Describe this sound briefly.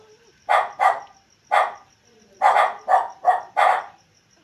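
A dog barking over and over.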